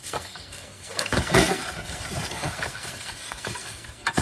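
Black plastic garbage bags rustling and crinkling as they are handled and pulled from a trash can, with a few short knocks a little past four seconds in.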